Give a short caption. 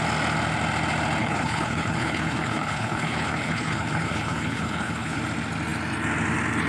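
NH Dabung 85 tractor's diesel engine running steadily, slowly growing a little quieter.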